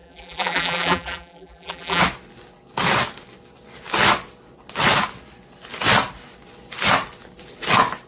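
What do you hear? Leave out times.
Large kitchen knife chopping a bunch of kale leaves on a plastic cutting board.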